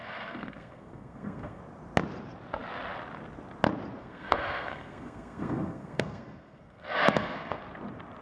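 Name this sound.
fireworks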